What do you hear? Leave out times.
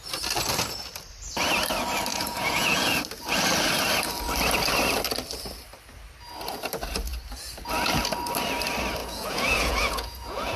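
Electric motor and drivetrain of a radio-controlled scale rock crawler whining in stop-start bursts as it drives, with many clicks and knocks of the chassis and tyres over rough ground.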